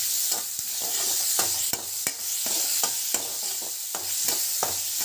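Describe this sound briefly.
A spatula stirring chopped onions in a wet white mixture in a hot frying pan: steady sizzling, with frequent quick clicks and scrapes of the spatula against the pan.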